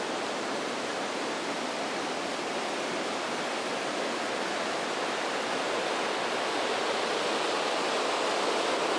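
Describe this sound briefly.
Eagle Creek rushing through a narrow canyon and over a small waterfall.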